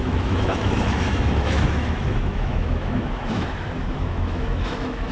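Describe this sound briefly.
Road traffic on a city street: motor vehicles running and passing close by, a steady rumble.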